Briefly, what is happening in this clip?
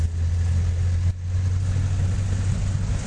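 Vehicle engine running with a deep steady drone, heard from inside the cab, mixed with road noise and knocks and rattles from the body over a rough dirt track.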